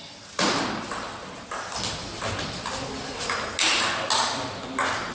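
Table tennis rally: sharp, short clicks of the ball striking the rackets and the table, several of them about half a second apart in the second half, over a steady murmur in a large hall.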